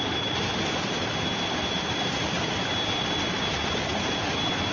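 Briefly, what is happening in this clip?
Steady riverside ambience: an even rushing noise with thin, high-pitched insect whines over it.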